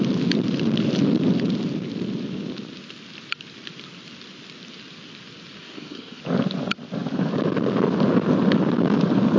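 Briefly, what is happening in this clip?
Heavy rain falling in a thunderstorm.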